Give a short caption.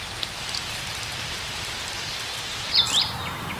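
Wild songbirds calling in the open: a few short high chirps.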